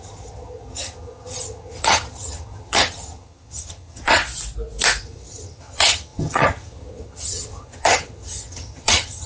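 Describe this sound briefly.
A thick deck of oracle cards being shuffled by hand.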